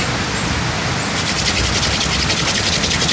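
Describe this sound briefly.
Hand drill friction fire: a mugwort (Artemisia vulgaris) spindle spun between the palms, grinding into a wooden hearth board to build up heat for an ember.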